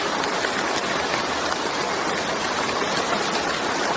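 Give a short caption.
Steady rain falling: an even, unbroken hiss with no single drops or other sounds standing out.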